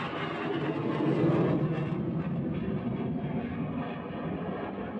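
Jet noise from a delta-wing fighter jet flying an aerobatic pass. A steady, loud noise swells to its peak about one to two seconds in, then eases slightly.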